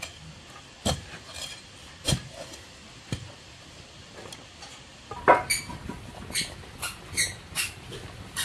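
A digging rod jabbing and scraping in dry soil, giving a few scattered knocks. About five seconds in, a wood fire under a cooking pot takes over, crackling with sharp pops over a low rush, the loudest pop coming first.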